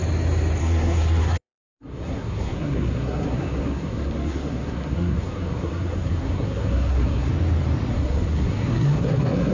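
Street ambience with a steady low traffic hum, broken off abruptly by a moment of dead silence about one and a half seconds in. A steady low room rumble follows, with faint, indistinct voices near the end.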